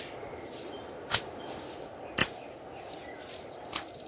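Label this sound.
whoosh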